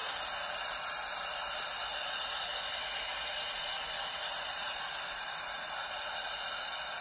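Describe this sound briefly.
Steady, even hiss with no breaks or changes, bright and high with little low end.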